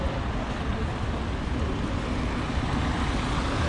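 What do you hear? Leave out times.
Road traffic at night: cars and vans driving past, a continuous mix of engine and tyre noise.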